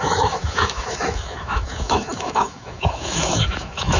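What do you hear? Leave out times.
A dog making short, irregular whines and snuffles as it rubs its face into the grass and slides along on its belly and side.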